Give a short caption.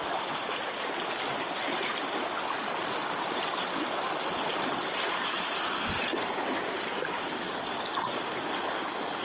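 Floodwater over a road flowing steadily, an even rushing sound.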